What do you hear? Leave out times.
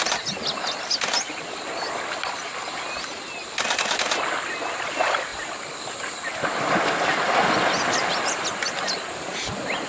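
Bush ambience at a waterhole: many short bird chirps over a steady high insect buzz, with a few swells of water sloshing as African elephant bulls wade and splash. A few sharp clicks cut through.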